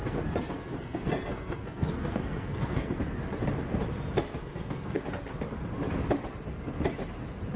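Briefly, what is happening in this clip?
Passenger coaches of an express train departing the station, rolling past with their wheels clacking over rail joints in a steady run of clicks.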